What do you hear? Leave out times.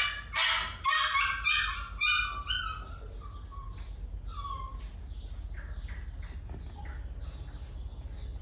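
Shih Tzu puppy yipping.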